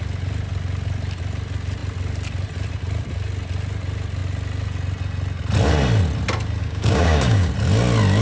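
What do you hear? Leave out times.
Motorcycle engine idling.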